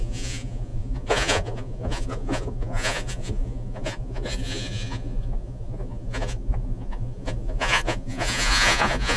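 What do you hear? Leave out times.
Plastic ink cartridge handled in the fingers.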